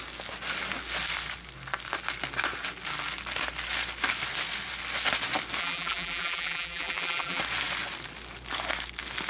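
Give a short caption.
Plastic bubble wrap crinkling and crackling with many sharp little clicks as it is lifted out of a cardboard box, handled and cut open with scissors.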